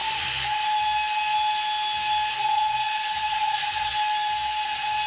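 Steam locomotive whistle blowing one long, steady blast over the hiss of escaping steam.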